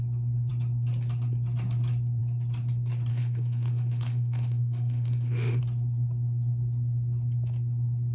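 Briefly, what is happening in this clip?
Thin Bible pages rustling under the hands and being turned.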